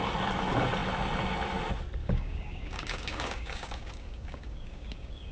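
Water running from a PVC pipe outlet into a small plastic cup, cut off by the valve about one and a half seconds in, followed by a few faint clicks of the cup being handled.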